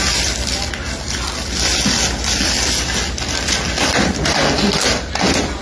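Knife cutting open a burlap sack and the black plastic bag inside it, with plastic crinkling and rustling and a few sharper scrapes about two-thirds of the way through.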